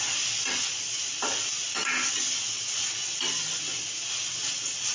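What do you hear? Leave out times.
Slotted metal spatula scraping and knocking against a stainless steel kadai as chopped green beans and onion are stirred, over a steady sizzle of the vegetables sautéing in oil.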